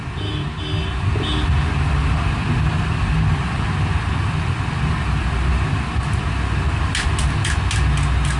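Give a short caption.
A steady low rumble.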